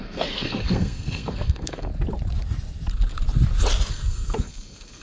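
Wind buffeting the microphone over small knocks and rattles in a small metal jon boat, with two brief whooshes, about half a second in and near four seconds in.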